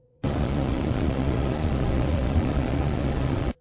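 A steady, loud rushing noise like static, with no tone in it, that cuts in abruptly about half a second in and cuts off just as abruptly shortly before the end.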